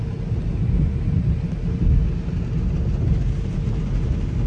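Automatic car wash heard from inside the car's cabin: water and soap spraying against the windshield and body make a steady, rumbling rush of noise.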